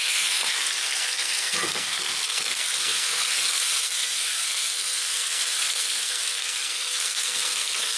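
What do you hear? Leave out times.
Raw jackfruit pieces sizzling loudly in hot oil in an iron kadhai, just after going into the pan. The sizzle eases slightly while a flat spatula stirs them, knocking and scraping the pan a few times.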